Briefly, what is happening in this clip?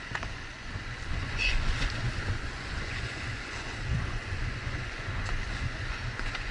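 Rushing whitewater of a river in flood, heard from an inflatable kayak running the rapids, with wind rumbling on the microphone and a few brief knocks.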